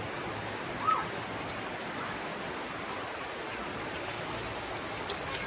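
Steady rush and splash of spring water running from a bamboo spout onto rocks, with one brief, sharp sound about a second in.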